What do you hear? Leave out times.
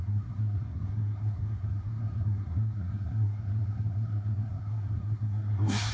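Steady low hum of a running machine throughout. Over it is a man's breathing under a loaded safety squat bar.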